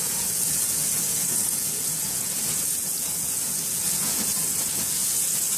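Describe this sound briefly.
Steak sizzling on a flame grill's grate, fat spitting into the flames, over a steady low hum.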